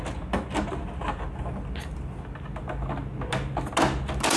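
Hard plastic clicks and knocks from a Daikin MC55UVM6 air purifier's casing being handled as its filters are refitted, with two louder, brief noises near the end.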